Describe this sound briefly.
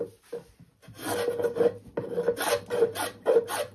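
Hand scrub plane taking heavy, rapid strokes across a spruce board, each pass a short rasping scrape, repeated evenly.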